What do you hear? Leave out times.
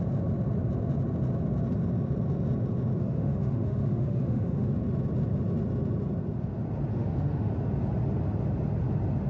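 Jet airliner engine and airflow noise heard from inside the passenger cabin.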